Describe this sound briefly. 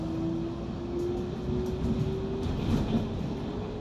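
ATM series 900 (Meneghino) metro train heard from inside the carriage, pulling away.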